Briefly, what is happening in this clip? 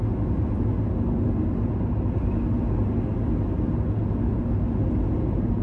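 Steady tyre and engine drone heard from inside a car cruising at motorway speed: an even low rumble with a constant hum.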